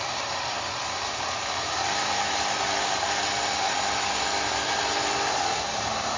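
Radio-control model ship's drive motor and propeller running gear whirring steadily, not exactly quiet, almost like a small gas engine. From about two seconds in it runs a little louder with a steadier pitched hum for a few seconds, then eases off slightly.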